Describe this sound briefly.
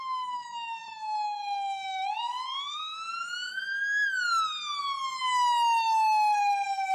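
Police car siren on a 2010 Dodge Charger, driven by a Rontan IS1200 siren amplifier, sounding a wail tone.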